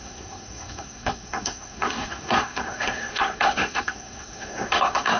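Screwdriver turning a screw into the plastic bottom cover of an HP ProBook 450 G2 laptop: a run of small, irregular clicks and ticks that starts about a second in and is loudest near the end.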